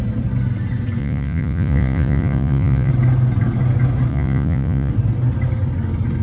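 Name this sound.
car engine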